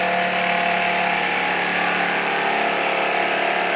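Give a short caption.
Electric jigsaw running steadily with its blade cutting through a plywood sheet.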